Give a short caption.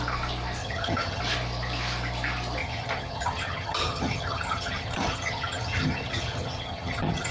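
Aquarium water trickling and dripping, with scattered small splashes and pops over a steady low hum.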